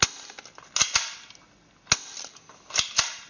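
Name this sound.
BB gun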